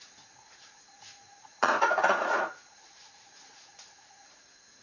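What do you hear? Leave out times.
Chopped onion, peppers and garlic scraped from a glass bowl into a nonstick frying pan of oil with a silicone spatula.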